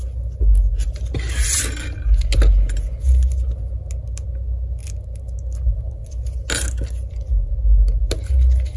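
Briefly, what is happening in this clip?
Small metal tools clicking and scraping now and then against an iPad's frame as the Phillips screws holding the LCD are undone.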